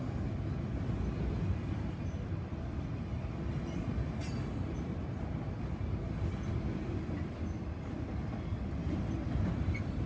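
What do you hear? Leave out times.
Freight train of autorack cars rolling past at close range: a steady, loud rumble of steel wheels on rail, with a few clicks as wheels cross rail joints.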